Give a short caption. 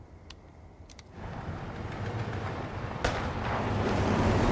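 A truck driving along a gravel road.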